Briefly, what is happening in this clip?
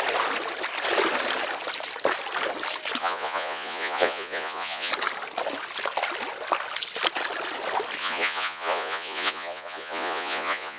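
Shallow water splashing and trickling as an otter swims and dives through it: an uneven run of small splashes and ripples that swells and fades.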